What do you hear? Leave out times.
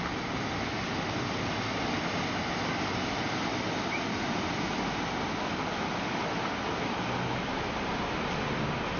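Steady hiss of rain and running floodwater, with vehicles, among them a bus, driving through the flooded street and splashing.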